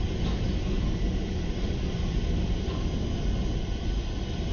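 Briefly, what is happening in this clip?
GWR Grange-class 4-6-0 steam locomotive No. 6880 Betton Grange heard from the footplate.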